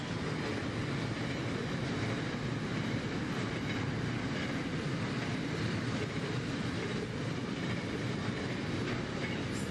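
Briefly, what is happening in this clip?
Container wagons of a long freight train rolling past at speed: a steady noise of steel wheels running over the rails, with no change in level.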